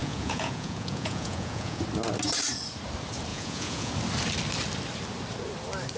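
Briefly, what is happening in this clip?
Handling sounds of washing fish.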